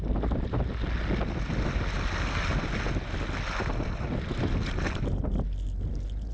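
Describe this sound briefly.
Car driving through deep snow.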